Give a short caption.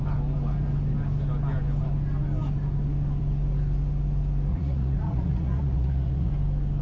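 Steady low hum of a BTS Skytrain car standing at a station, heard from inside the car.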